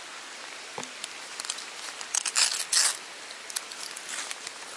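Crinkling and rustling of wet waterproof rain gear as a zippered bag is handled and opened, in short bursts that are loudest about halfway through. Steady rain pattering underneath.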